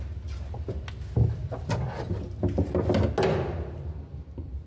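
A freshly caught fish flapping against the floor of a small boat: a quick run of knocks and slaps from about one and a half seconds in, ending in a louder thump a little after three seconds, over a steady low hum.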